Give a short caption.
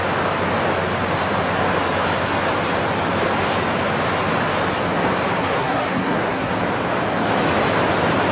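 Steady rushing of wind and water heard from the deck of a river cruise ship under way, with a faint low steady hum underneath.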